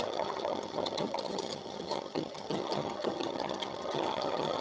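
Axial SCX24 1/24-scale RC rock crawler climbing a rock section: many irregular clicks and knocks of tires and chassis against the rocks, over a faint whine of its small electric motor and gears.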